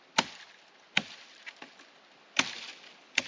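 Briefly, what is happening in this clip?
A small axe chopping dry dead branches for fire starter.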